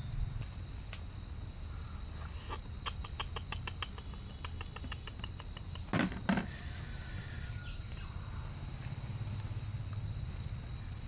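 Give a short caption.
Insects chirring in one steady, unbroken high-pitched drone over a low background rumble.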